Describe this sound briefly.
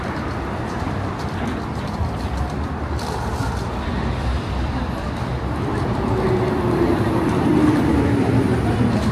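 Busy street ambience: road traffic and passers-by talking.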